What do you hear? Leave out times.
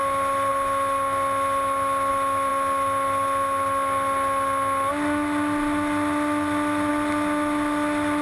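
Brushless electric motor and propeller of a HobbyKing Bixler RC glider, heard from a GoPro mounted on the plane in flight.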